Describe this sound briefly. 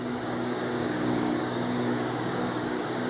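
Steady mechanical hum and hiss, like a running fan or air conditioner.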